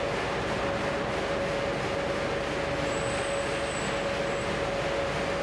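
Water jets spraying onto a tram's body and rotating wash brushes in an automatic tram wash: a steady rushing hiss with a steady hum from the wash machinery underneath.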